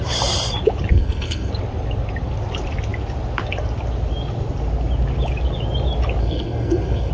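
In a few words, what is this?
duckling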